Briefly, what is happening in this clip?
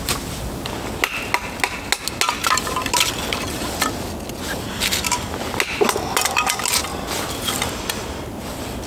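A fixed-blade knife being batoned down through dry wood to split kindling.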